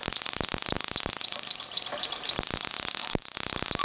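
Sparks snapping across the gap between the brass discharge spheres of an 1890 Wimshurst electrostatic machine as it is cranked: rapid, irregular sharp snaps, several a second, thinning out for about a second midway before picking up again.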